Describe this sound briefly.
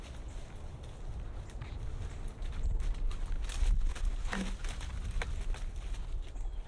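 A dog searching through brush and leaf litter: leaves and twigs rustling and crackling and footsteps, with the dog panting. A heavy low rumble of wind and handling sits on the microphone throughout.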